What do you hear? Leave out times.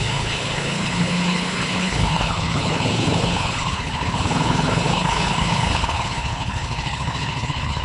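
Dinamo Molotov 200cc buggy's four-stroke, air-cooled single-cylinder engine running steadily.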